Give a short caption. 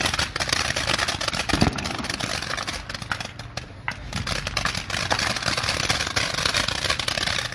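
Ground fountain firework spraying sparks.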